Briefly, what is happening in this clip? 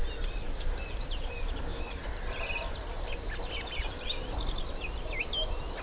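Small songbirds singing: many high chirps and trills overlapping.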